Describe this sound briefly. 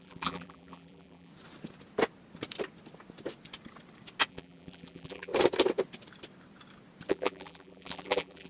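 Quick light taps and clicks.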